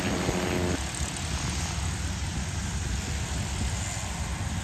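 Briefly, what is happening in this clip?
Propeller engines of single-engine light planes running as they taxi past.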